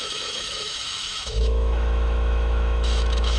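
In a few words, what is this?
air tool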